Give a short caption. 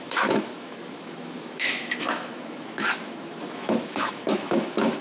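Rice vermicelli frying in a hot wok with a steady sizzling hiss.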